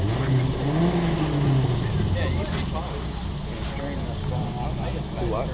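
Jeep rock-crawler buggy's engine running under load as it crawls up a rock and tyre obstacle, with people talking nearby.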